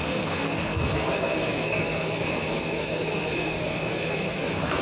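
Steady outdoor background hiss, with a few faint, brief soft knocks about half a second in and again near the end.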